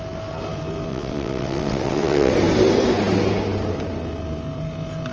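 A passing vehicle: its noise swells to a peak about three seconds in and then fades, over a steady faint hum.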